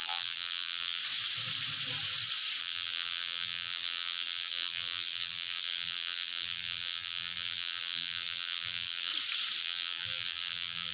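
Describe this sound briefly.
Marinated chicken pieces sizzling steadily in hot oil in a non-stick frying pan.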